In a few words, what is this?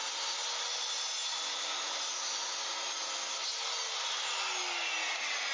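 power tools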